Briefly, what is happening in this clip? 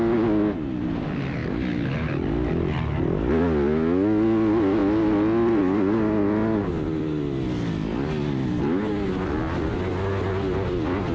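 Yamaha YZ250F four-stroke single-cylinder motocross engine, heard from onboard, revving hard at racing pace. The pitch climbs and drops again and again as the rider accelerates, shifts and backs off for corners.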